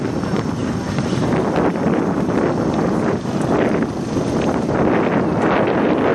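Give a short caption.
Wind blowing across the microphone: a steady rushing noise.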